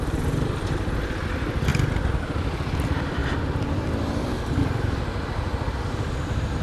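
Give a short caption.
Yamaha XTZ 250 Ténéré's single-cylinder engine running on the move in traffic.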